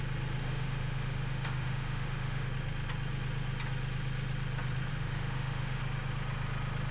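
Tractor engine idling steadily, a low even hum, with a few faint clicks over it.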